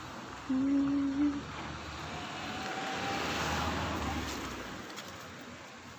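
A motor vehicle passes close by, its engine noise swelling to a peak about three and a half seconds in and then fading. A short, steady low tone sounds briefly about half a second in.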